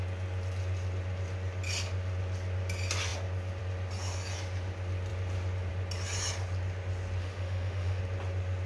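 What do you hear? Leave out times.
Metal spatula scraping and stirring bow-tie pasta in an aluminium kadai.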